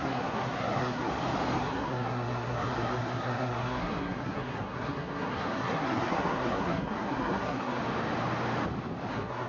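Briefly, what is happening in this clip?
AgustaWestland AW139 twin-turboshaft helicopter running on the ground with its main and tail rotors turning, ahead of take-off. Its steady turbine and rotor noise carries a low hum that swells and fades.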